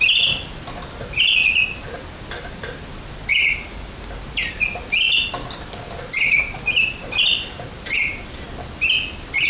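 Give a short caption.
Waterslager (malinois) canaries chirping in their cages.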